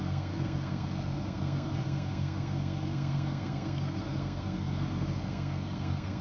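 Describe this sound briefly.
Miele Novotronic W715 front-loading washing machine running with a steady motor hum as its drum turns a double duvet during an extra rinse.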